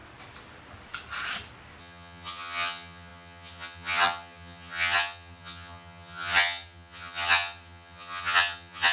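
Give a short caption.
Small kitchen knife peeling a plantain.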